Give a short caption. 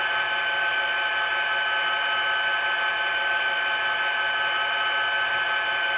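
ESU LokSound decoder in an N scale Kato SDP40F model locomotive, playing a steady diesel-engine idle through the model's small speaker while the locomotive stands still.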